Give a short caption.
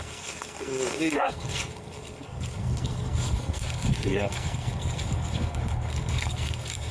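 Beagle hounds baying on a scent trail.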